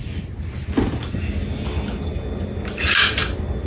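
Stanley heavy-duty staple gun being opened for reloading: a light click about a second in, then a short, sharp metallic snap and rasp about three seconds in.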